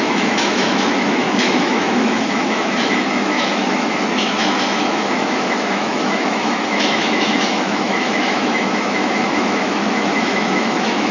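Steady running noise of a train moving on rails, with a few sharp clacks.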